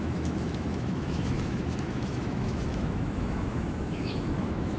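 Steady low outdoor ambient noise, with a couple of faint high chirps near the end.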